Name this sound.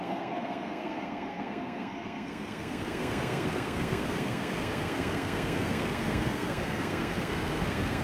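waterfall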